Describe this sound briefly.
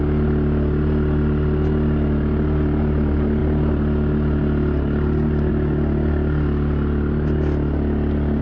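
Small off-road vehicle's engine running at a steady pace while driving, a constant even hum with a few faint clicks and rattles.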